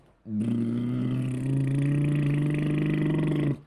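A man making a long, low, drawn-out silly vocal noise with his tongue stuck out, held for about three seconds, with a small step up in pitch partway through.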